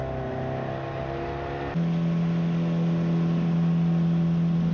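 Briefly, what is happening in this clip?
Boat outboard motor running at speed.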